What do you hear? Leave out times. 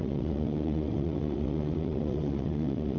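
Steady roar of an Airbus A319's jet engines and rushing airflow, heard inside the cabin over the wing during the climb after takeoff.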